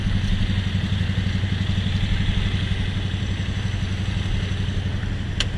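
Boat motor idling steadily with an even low pulse, and a single sharp click near the end.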